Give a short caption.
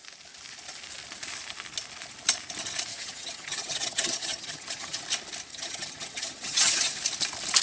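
Dog sulky with suspension rattling and clattering as a trotting dog pulls it over a bumpy dirt trail.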